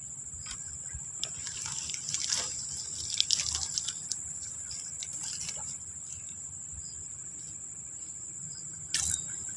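Steady high-pitched drone of insects, with light crackling and clicking from hands handling fishing tackle among dry reeds, busiest about one and a half to four and a half seconds in.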